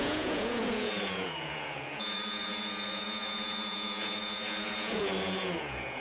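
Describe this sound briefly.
Quadcopter's electric motors and propellers whining steadily in flight, heard from a camera on its frame, the pitch shifting with throttle.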